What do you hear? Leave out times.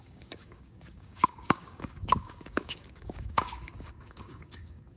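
Pickleball paddles hitting a plastic pickleball in doubles rallies. There are dozens of sharp pops, each with a brief ring, at irregular intervals.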